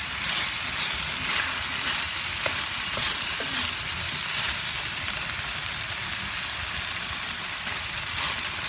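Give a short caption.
Chicken drumsticks frying in oil in a non-stick electric skillet: a steady sizzle with constant small crackles and spits. A few sharper clicks stand out, as wooden chopsticks tap the pan while turning the pieces.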